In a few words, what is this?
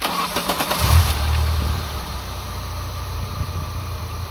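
car engine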